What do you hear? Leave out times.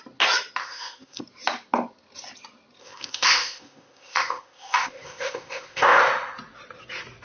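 Chef's knife slicing raw pumpkin into pieces on a wooden cutting board.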